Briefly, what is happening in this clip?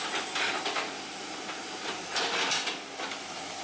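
Hitachi EX120 hydraulic excavator at work: its diesel engine runs steadily under load with a hydraulic hiss. Over it come repeated, irregular scrapes and clanks as the steel bucket drags and knocks through the soil.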